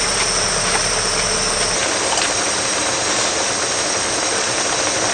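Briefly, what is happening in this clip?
Canister gas stove burner hissing steadily under a simmering pot, with a few light clicks of chopsticks and utensils.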